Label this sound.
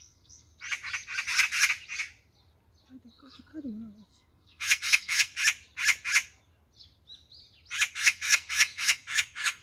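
magpie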